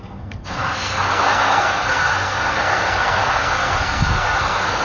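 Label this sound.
water spray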